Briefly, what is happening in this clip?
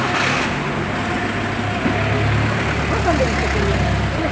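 Street traffic noise with a steady low engine hum.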